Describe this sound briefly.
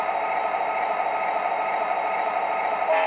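Onboard sound system of an MTH O-gauge CSX SD40-2 model diesel (Proto-Sound 2.0) playing a diesel engine idling steadily.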